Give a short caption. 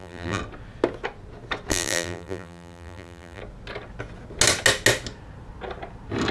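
Plastic clock-kit gears and parts being handled and fitted together: a series of sharp plastic clicks and snaps.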